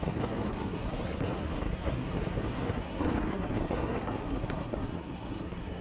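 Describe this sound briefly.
Racing kart's small engine running hard, heard from the kart itself, its pitch rising and falling repeatedly as it accelerates out of and slows into corners, over a steady hiss.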